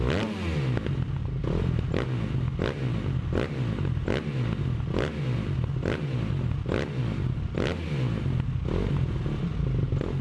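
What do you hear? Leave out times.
Motorcycle engine revving over and over, its pitch rising and falling again and again.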